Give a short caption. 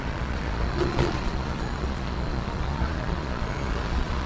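Steady street traffic noise with a deep rumble.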